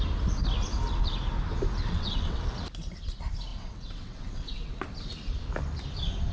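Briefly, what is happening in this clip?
Small birds chirping busily in many short, quick calls over a low rumble.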